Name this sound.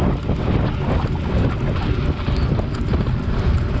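wind noise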